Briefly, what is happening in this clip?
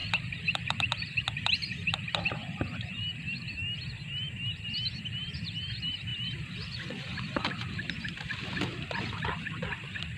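Crakes calling over wet rice paddies within a dense, steady chirping chorus.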